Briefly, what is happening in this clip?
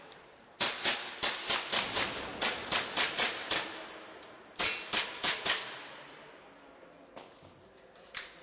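A shot timer gives one short high beep.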